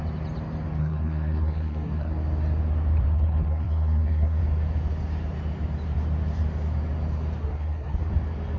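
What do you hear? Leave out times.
Steady low engine hum of distant vehicles under faint outdoor city noise.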